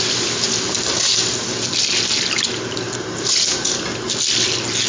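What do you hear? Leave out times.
Water at a rolling boil bubbling in a pot, with several short splashes as handfuls of soaked rice and moong dal are dropped in.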